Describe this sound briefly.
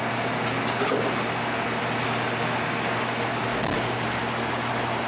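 Steady hum of an electric fan on its lowest setting.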